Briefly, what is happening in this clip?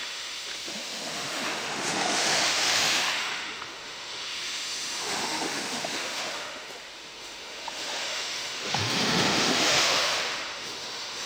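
Sea waves breaking on a pebble beach.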